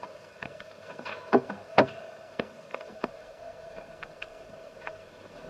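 Scattered sharp clicks and knocks, the two loudest close together about one and a half seconds in, over a faint steady hum.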